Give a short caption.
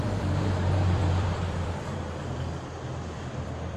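Street traffic passing.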